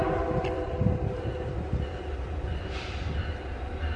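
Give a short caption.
Diesel locomotive horn on an EMD SD70 leading an empty ore train, sounding a chord of several notes in two blasts.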